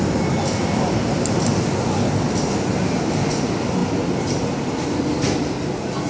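MTR M-Train electric multiple unit pulling out of an underground station behind platform screen doors: steady rumble of motors and wheels on the track, with a few light clicks, easing off slightly near the end as the train goes into the tunnel.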